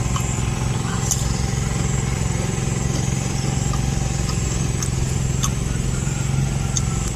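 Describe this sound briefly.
A steady low engine-like drone, with a few short sharp clicks on top from eating raw jicama slices.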